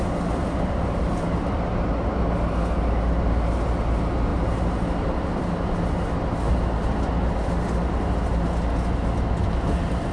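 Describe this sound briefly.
Tokyo Metro Marunouchi Line 2000-series subway train running at a steady speed: a continuous low rumble of wheels on rail with a steady hum from the running gear.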